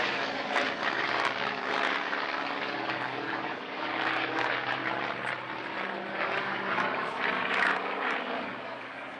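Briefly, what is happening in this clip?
Grumman F7F Tigercat's twin Pratt & Whitney R-2800 radial engines running at high power during aerobatics.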